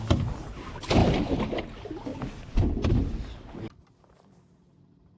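Rustling and knocking close to the microphone as a fish is handled in the boat, with loud peaks about a second and about three seconds in; it cuts off suddenly about four seconds in, leaving a faint steady background.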